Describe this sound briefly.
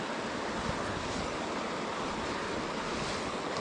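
Steady rushing of a shallow gravel-bed stream running over riffles, even and unbroken.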